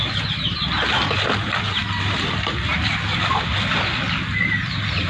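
Birds chirping: many short, quick calls over a steady low rumble, with a single sharp click about two and a half seconds in.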